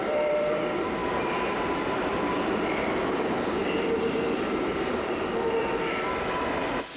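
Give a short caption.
New York City subway train noise in the station: a steady loud rumble with many short, high, squealing tones coming and going.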